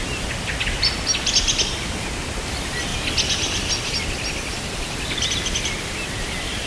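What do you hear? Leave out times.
Small songbirds singing.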